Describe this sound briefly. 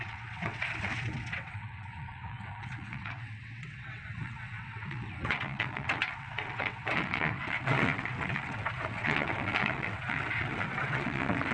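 JCB 3DX backhoe loader's diesel engine running steadily while its backhoe bucket digs into loose broken rock, stones clattering and cracking against the steel bucket.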